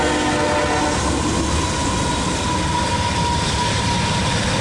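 Freight diesel locomotives' horn sounding its chord, fading out about a second in, then the lead locomotives running past close by, the engines and wheels steady and low. A thin steady tone sounds over them for a few seconds.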